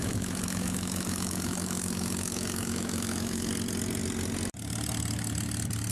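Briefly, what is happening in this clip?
Propeller aircraft engines in three shots joined by sudden cuts. First, a P-51D Mustang's Packard Merlin V-12 runs steadily on the ground.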